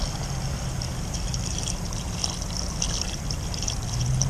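Pink antifreeze pouring from a plastic gallon jug into a boat's freshwater-tank fill pipe, a steady pour with irregular bubbly gurgles as the tank is filled to winterize the water system.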